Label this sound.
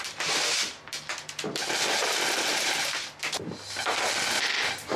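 air gun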